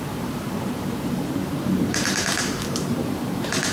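Airsoft rifle firing two short bursts of automatic fire, about a dozen shots a second: one about two seconds in and one near the end.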